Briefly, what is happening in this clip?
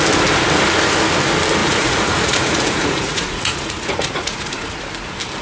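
A sprayed-fuel flame burning in a perforated steel test box, a steady rushing noise with scattered sharp cracks.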